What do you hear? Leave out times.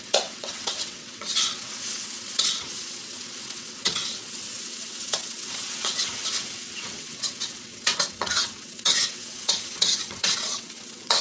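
Rice and vegetables being stir-fried in a steel wok: a steady sizzle, broken by frequent irregular scrapes and clacks of a metal spatula against the wok.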